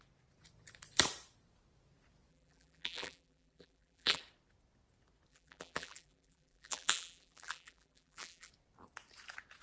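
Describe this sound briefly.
Thin clear plastic container crackling and clicking as it is flexed and soft clay is pulled out of it: irregular sharp crackles and clicks.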